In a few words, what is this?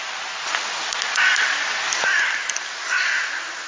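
crow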